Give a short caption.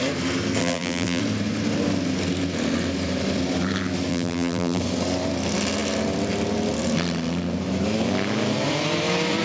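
Race buggy engine running hard, heard from inside the cockpit.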